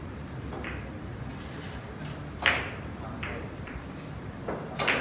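Carom billiard shot: the cue tip striking the cue ball, then a series of sharp clicks of the three balls hitting each other, the loudest about two and a half seconds in and a quick cluster near the end.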